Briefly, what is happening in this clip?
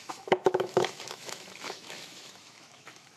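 Woven plastic sack crinkling and rustling as hands dig into it and scoop out its contents.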